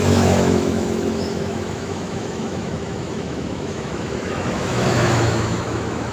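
Night street traffic: a motorcycle passes close about half a second in, its engine note falling as it goes by, and a car passes about five seconds in, over a steady hum of traffic further off.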